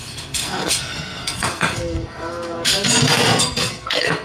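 Utensils and dishes clinking and knocking in a scatter of short sharp hits, busiest about three seconds in.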